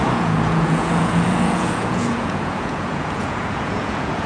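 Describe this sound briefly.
City road traffic: a steady wash of tyre and engine noise from passing cars.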